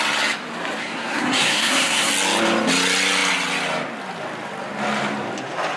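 SUV's engine revving in repeated rising bursts as it is driven around a dirt course, with a loud hiss from its tires spinning in the dirt during each burst.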